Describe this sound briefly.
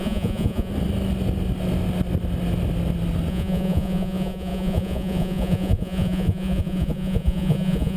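Stock-exhaust 2011 Kawasaki ZX-10R inline-four motorcycle engine running steadily at cruising speed.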